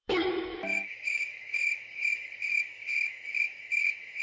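A high, even chirping like a cricket's, about two and a half chirps a second, starting about half a second in and stopping abruptly shortly before the end. A brief pitched sound comes just before it.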